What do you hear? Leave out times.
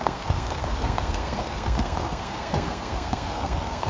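Steady hiss of light rain falling on the leaf-covered forest floor, with a few light clicks of footsteps on the wet rocky trail.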